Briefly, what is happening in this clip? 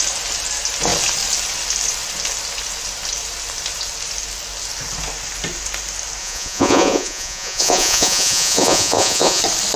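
Sliced onions sizzling in hot oil in a hammered aluminium kadai.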